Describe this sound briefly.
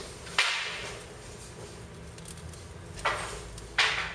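Long wooden spear shafts clacking and knocking against each other in sparring: about a dozen sharp, irregular knocks with a short hall echo.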